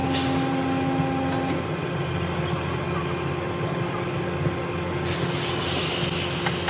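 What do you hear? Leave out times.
Steady drone of running foundry furnace machinery, with a few held hum tones. A few brief taps and scrapes of a steel skimmer against the crucible as dross is skimmed off the molten metal.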